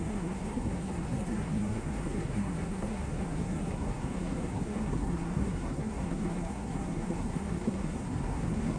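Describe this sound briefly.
Ro-ro car ferry's engines running with a steady drone and a constant low hum, heard from the open deck while the ship moves slowly through the harbour.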